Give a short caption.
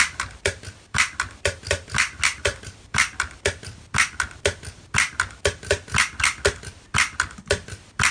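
Solenoid-driven toys playing a looped MIDI rhythm: inflatable balloon clappers slapping together and a solenoid striker tapping a small drum.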